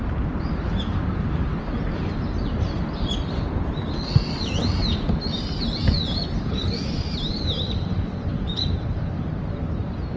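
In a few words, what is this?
bird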